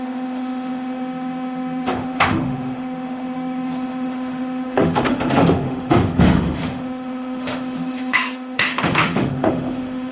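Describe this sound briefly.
A steady electrical hum runs underneath scattered knocks and clanks of metal being handled in a workshop.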